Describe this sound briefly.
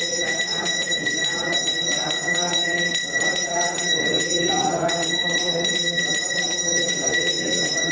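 Brass puja hand bell (ghanta) rung continuously with quick clapper strokes, a steady ringing tone, sounding as the lamp is waved in worship. Voices chant underneath.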